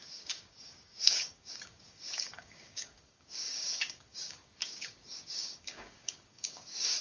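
Children chewing jelly beans close to the microphone: irregular wet mouth clicks and short hissy breaths through the nose.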